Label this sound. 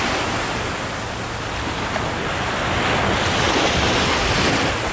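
ocean waves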